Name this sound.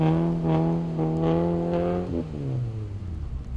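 car engine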